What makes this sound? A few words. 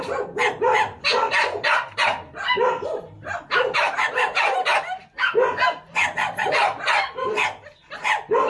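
dog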